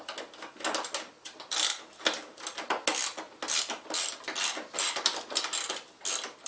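Socket ratchet clicking in short runs of quick clicks, over and over, as a 7/16 socket is worked on a bolt of the mower's self-propel transmission.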